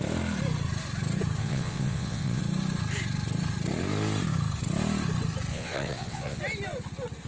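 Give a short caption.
Small motor scooter engine revving up and easing off as it is ridden past, its pitch rising and falling repeatedly.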